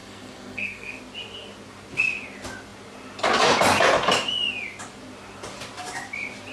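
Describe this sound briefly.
Kitchenware being handled.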